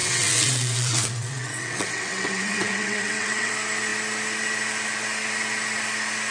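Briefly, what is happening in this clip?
Power XL Self-Cleaning centrifugal juicer's motor running with a steady whirring hum.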